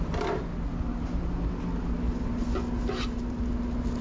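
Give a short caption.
Steady low hum of commercial kitchen equipment.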